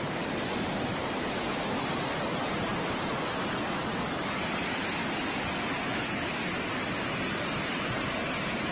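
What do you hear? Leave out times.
Muddy floodwater rushing past in a fast torrent: a loud, steady, unbroken roar of water.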